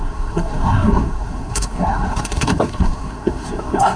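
Car running with a steady low rumble, broken by several sharp knocks, the loudest about three-quarters of the way through, and brief bits of voice.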